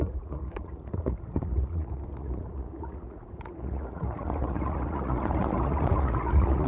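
Muffled low rumble with faint scattered clicks, picked up by a dropped phone's microphone buried in sand on the seabed; it grows slowly louder over the last few seconds.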